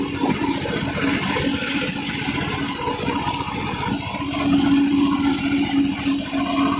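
Diesel farm tractor engine running steadily under load while tilling a field, a constant drone with a dense, rapid firing rhythm, a little louder about four and a half seconds in.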